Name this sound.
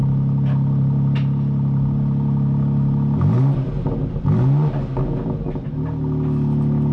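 car engine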